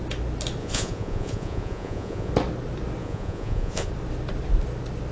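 Hand screwdriver turning the last screw into a plastic heated-blanket controller housing: scattered light clicks and ticks of the tool and plastic, the sharpest about two and a half and three and a half seconds in.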